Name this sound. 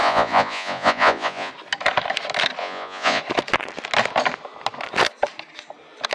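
workbench objects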